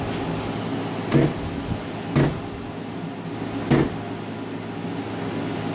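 Three sharp wooden knocks, about a second apart, as wooden beehive frames and hive box parts are handled and bumped together, over a steady low hum.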